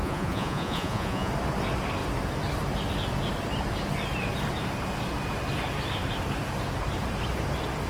桃米巷, 南投縣埔里鎮桃米里 - Birds call
Birds singing
Zoom H2n MS+XY
Puli Township, 桃米巷31-1號, 17 September 2015